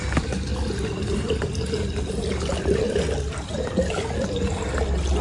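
Water trickling and pouring, with a steady low hum underneath.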